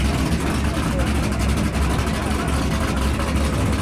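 Fox-body Ford Mustang drag car's engine idling steadily through its tailpipes at the starting line, with crowd voices behind.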